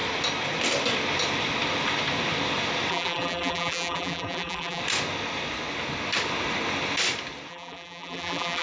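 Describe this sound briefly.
Kodak Ektapro 3000 slide projector running with its cooling fan going steadily.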